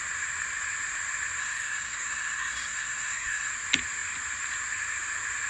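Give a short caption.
Steady high-pitched background hiss.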